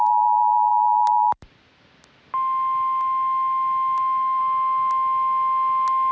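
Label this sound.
alert tone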